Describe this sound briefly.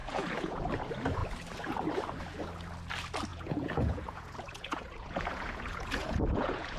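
Kayak paddle strokes in water.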